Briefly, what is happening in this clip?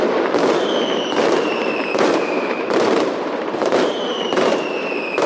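Mascletà daytime firecrackers going off in a dense, continuous crackle.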